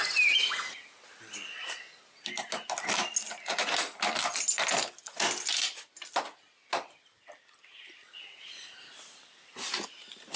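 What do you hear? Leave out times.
A run of clicks and knocks of keys and getting into a BMW roadster.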